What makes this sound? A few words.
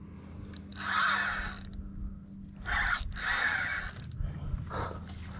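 fishing reel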